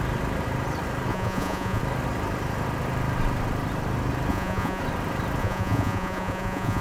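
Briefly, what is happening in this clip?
Road-works machinery running steadily in a city street: a continuous low engine drone with several steady tones above it, and a few faint clicks at intervals.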